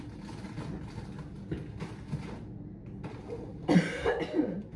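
Groceries being handled and put away in a kitchen: rustling with a few light knocks. About three and a half seconds in comes a brief, loud vocal sound from a person, like a cough.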